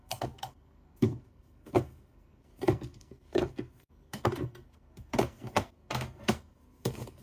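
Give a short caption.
Makeup palettes, compacts and bottles being picked up and set down into the divided compartments of a makeup train case: a steady run of clicks, taps and knocks.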